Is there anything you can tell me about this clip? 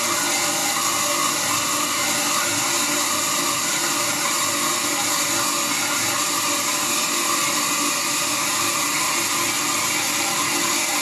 Sound effects > Objects / House appliances
WATRPlmb-Samsung Galaxy Smartphone, CU Toilet Flush, Air Tank Fill 02 Nicholas Judy TDC
A toilet flushing.
air-tank, fill, flush, Phone-recording, toilet